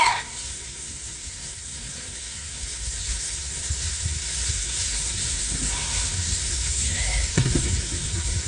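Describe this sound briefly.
Lambs bleating in a straw-bedded barn.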